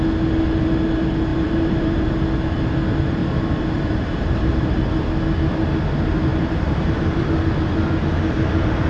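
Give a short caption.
Boeing 737-500's CFM56-3 turbofan engines at takeoff power as the jet rolls and climbs out.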